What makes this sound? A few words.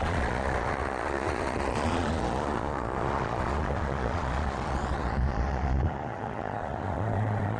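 vehicle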